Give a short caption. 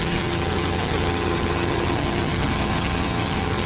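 Steady hiss and low electrical hum of an old videotape soundtrack, with no other sound standing out.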